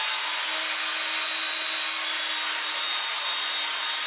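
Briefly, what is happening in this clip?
Evolution RAGE5S table saw running with a noisy motor whine as its blade rips through wood.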